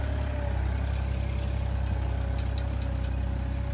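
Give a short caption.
Kubota L3218 tractor's three-cylinder diesel engine running steadily under load as it pulls a five-disc plough through dry soil.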